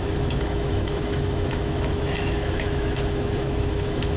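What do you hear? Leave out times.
Scattered light ticks and clicks from small M2 screws and a keyboard number-pad PCB being handled as the screws are fitted by hand, over a steady low hum.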